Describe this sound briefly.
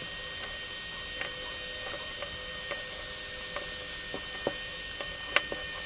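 DeWalt cordless heat gun running steadily, a motor whine over a blowing hiss, shrinking plastic wrap onto a pack of 18650 lithium cells. Light clicks and taps come through now and then.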